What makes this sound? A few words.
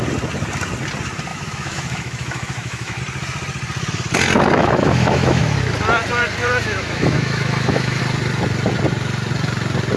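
motorcycle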